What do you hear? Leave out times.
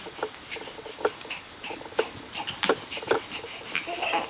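Newborn baby moving on a blanket: faint, irregular small clicks and soft rustling.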